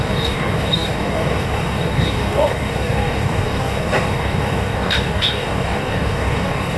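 Sawmill machinery running with a steady low drone, and a few sharp clicks a little past the middle.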